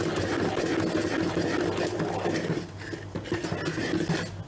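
Electric hand mixer running, its beaters whirring through thick chocolate cake batter in a plastic bowl. The motor hums steadily, getting quieter about three seconds in.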